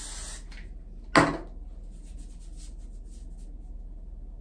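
A short hiss from a hair-product spray bottle aimed at the wig's hair. About 1.2 s in comes a single sharp knock, then faint rubbing strokes.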